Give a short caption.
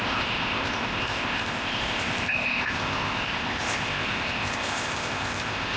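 A cat eating wet food from a metal bowl: small chewing and licking clicks, with a few sharp clinks of the bowl ringing briefly.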